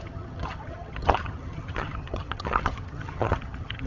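Footsteps at an even walking pace, a step about every two-thirds of a second, with people's voices in the background.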